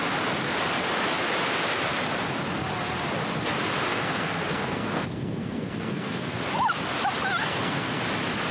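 Ocean surf washing in steadily, with wind buffeting the microphone; the hiss thins for a moment about five seconds in.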